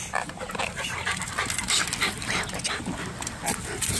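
A dog panting, faint, with scattered small clicks and rustles.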